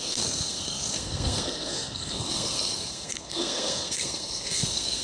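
A knife cutting through leek stems and roots as they are trimmed, making short crisp snaps: two quick cuts about half a second apart near the start and another about three seconds in.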